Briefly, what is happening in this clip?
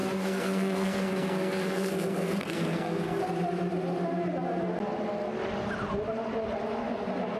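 Formula Regional single-seater race car engines running at high revs. Steady engine notes shift in pitch several times, and rising revs come over them as cars accelerate.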